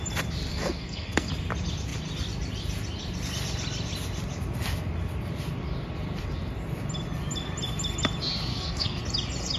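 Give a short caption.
Backyard ambience with songbirds chirping in short bursts over a steady low background rumble.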